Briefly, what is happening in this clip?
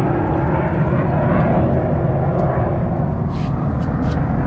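Jet aircraft rumbling overhead.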